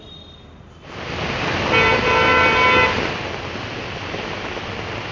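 Heavy rain and car tyres hissing on a wet city street, starting abruptly about half a second in. A car horn honks for about a second, about one and a half seconds in.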